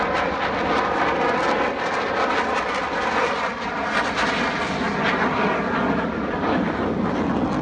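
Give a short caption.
F-16 fighter jet flying past overhead.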